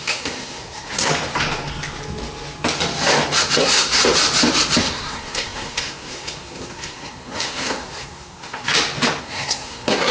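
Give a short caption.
Paper backing and vinyl of a wall decal being handled, peeled and rubbed onto the wall by hand: crinkling and rustling in several bursts, with light rubbing and taps between them.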